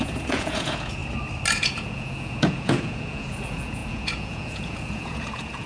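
Campfire crackling, with half a dozen sharp pops spread out, the loudest about two and a half seconds in.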